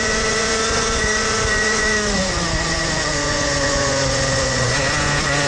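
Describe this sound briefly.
Rotax Junior Max 125 cc two-stroke kart engine heard close up from the driver's seat, revving through a lap.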